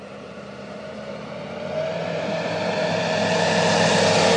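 Light aircraft's propeller engine droning as the plane approaches low, growing steadily louder.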